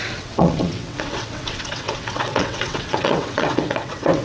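A spoon stirring thick gram-flour batter in a plastic box, scraping and clicking against the sides and bottom in irregular strokes that come faster in the second half. A single knock about half a second in, as water is poured into the flour.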